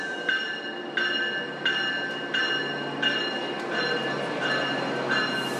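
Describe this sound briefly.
Tri-Rail commuter train arriving.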